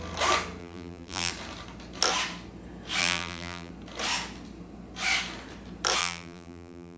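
Small 9-gram servos in a Walkera E-Eyes foam RC plane whirring in short rasping bursts, about one a second, seven in all, as the ailerons and then the elevator are swung back and forth from the transmitter sticks in a pre-flight control-surface check.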